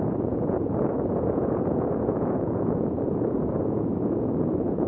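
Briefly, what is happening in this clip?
Steady wind rush buffeting an action camera mounted on the roof of a moving vehicle, with the vehicle's road noise underneath.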